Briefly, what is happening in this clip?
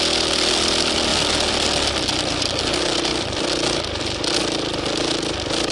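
Honda CRF450X single-cylinder four-stroke dirt bike engine running hard as the bike is ridden around a motocross track, its revs climbing and falling the whole time.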